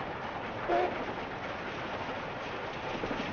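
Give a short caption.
Steam locomotive running at speed, heard from inside the cab.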